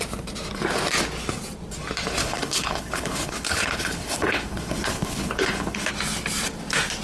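Creased sheet of origami paper crinkling and crackling under the fingers as it is collapsed along its pre-folded creases, a run of irregular sharp snaps of uneven loudness.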